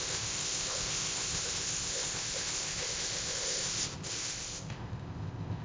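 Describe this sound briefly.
Gravity-feed paint spray gun on a compressed-air hose spraying paint in trigger-pulled passes of hissing air.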